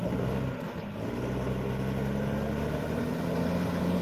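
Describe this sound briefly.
Caterpillar D6R XL crawler bulldozer's diesel engine running under load as it pushes rocky soil.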